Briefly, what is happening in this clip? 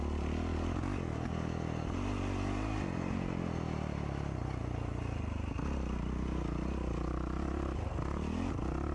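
A racing ATV's engine runs continuously, its pitch rising and falling again and again as the throttle is worked on and off along a tight, rough trail.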